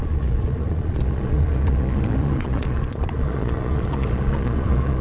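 Steady low rumble of a car on the move, with a few faint clicks over it.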